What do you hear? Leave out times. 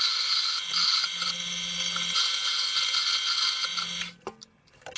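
A power tool machining a small metal part in several runs.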